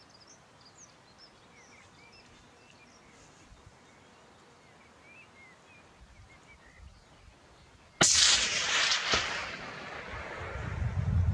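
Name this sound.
gunshot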